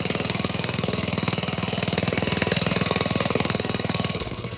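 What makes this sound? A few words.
mini bike engine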